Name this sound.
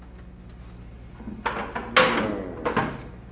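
bang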